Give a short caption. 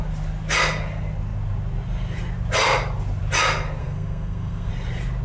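A woman's sharp, forceful breaths, the hissing power breathing used in kettlebell swings and snatches.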